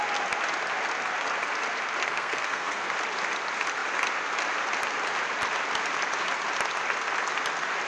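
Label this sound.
audience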